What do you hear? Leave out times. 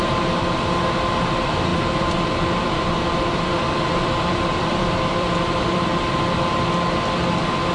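Inside a private jet's cockpit during takeoff and climb-out: the steady hum of the jet engines and airflow, with several steady tones.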